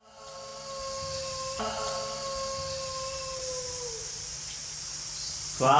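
A single long held wailing tone, like a howl, heard in a theatre's stage sound over a low rumble; it dips in pitch and fades out about four seconds in. Just before the end, loud voices break into chanting.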